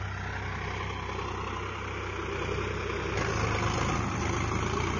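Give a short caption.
Sonalika RX 47 4WD tractor's diesel engine running under load as it pulls a five-tine cultivator through the soil.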